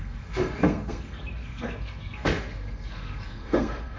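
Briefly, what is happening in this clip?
A man doing burpees.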